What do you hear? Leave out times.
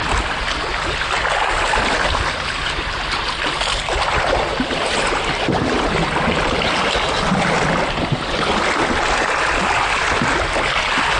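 Wind on the microphone and choppy water slapping against a small metal boat's hull, a steady rushing noise with a few short knocks.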